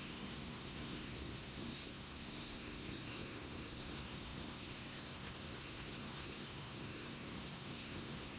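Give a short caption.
Insects in the grass and vegetation droning continuously: a steady, high-pitched buzzing that does not change in pitch or level.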